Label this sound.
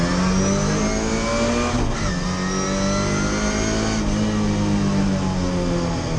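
car engine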